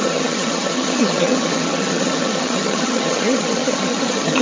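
Steady machine-shop background noise, a constant hum and hiss, with faint voices in the background. Near the end there is a short, louder sound.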